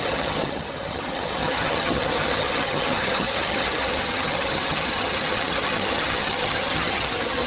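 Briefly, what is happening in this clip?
Medium-size matka anar, a clay-pot fountain firework, spraying sparks with a loud, steady hissing rush.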